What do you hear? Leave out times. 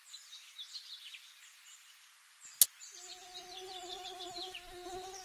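Forest ambience of high bird and insect chirps.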